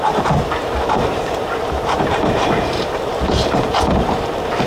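Small kitchen knife cutting around the stem of a whole tomato to core it: quiet, irregular little clicks and crunches as the blade works through the flesh, with one sharper click near the end.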